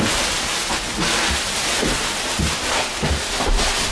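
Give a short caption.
Irregular thumps and rustling from footsteps and handling of a handheld camera in an empty room.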